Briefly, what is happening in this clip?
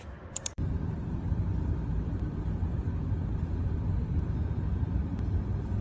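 Car cabin road noise at highway speed: a steady low rumble of tyres and engine heard from inside the moving car.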